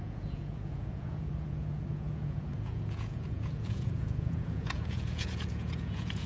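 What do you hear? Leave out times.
Steady low hum of a running motor.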